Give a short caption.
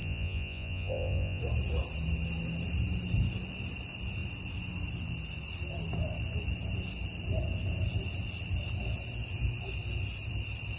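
Crickets chirping steadily in a continuous evening chorus.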